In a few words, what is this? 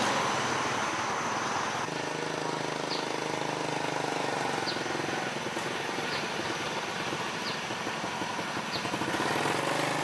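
motorbike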